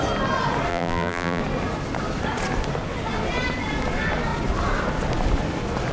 Athens, Dionysiou Areopagitou street - kids chasing hackney cab
a bunch of excited kids rushing out of a side street to chase a hackney cab. (sony d50)
6 November, ~12:00